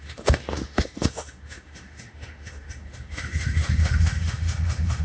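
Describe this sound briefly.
ALCO WDM-3A diesel locomotive and its express train passing at speed.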